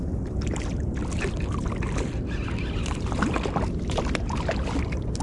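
A small sand bass splashing and thrashing at the water surface as it is reeled up beside the boat. The splashing comes as many short sharp splats over a steady low wash of water.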